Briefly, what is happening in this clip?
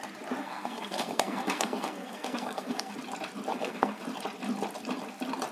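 Wooden masher churning thick cooked green-tomato mash in a pot: wet squelching and slapping in a quick, uneven run of strokes.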